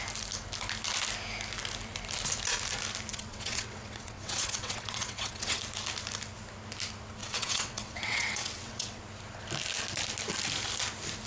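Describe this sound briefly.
Thin plastic balloon bag crinkling and crackling in irregular bursts as it is cut with scissors and pulled open.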